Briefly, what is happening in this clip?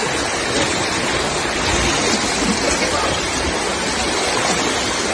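Muddy floodwater rushing down a street, a steady, unbroken rush of water.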